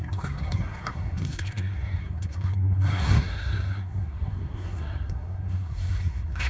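Water sloshing and dripping in a tub of live two-banded sea bream as a hand moves the fish about, in irregular splashes over a steady low hum.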